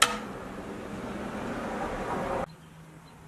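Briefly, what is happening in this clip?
Painted pressed-steel toy truck parts being handled and fitted together.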